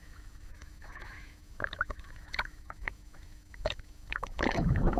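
Water sloshing and gurgling against a waterproof camera housing at the lake surface, with scattered sharp clicks and knocks and a louder splashing, bubbling burst about four and a half seconds in as the camera goes under.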